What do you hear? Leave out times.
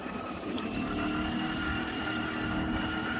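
Aprilia SR GT scooter's single-cylinder engine running steadily while riding, its pitch rising and falling a little with the throttle, over a haze of wind and road noise.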